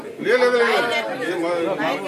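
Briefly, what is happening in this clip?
Several people talking over one another at once: a hubbub of overlapping voices.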